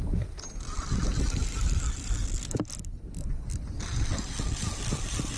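Wind buffeting the microphone as a constant low rumble, over a steady hiss that cuts out briefly about three seconds in, with a few short knocks from handling.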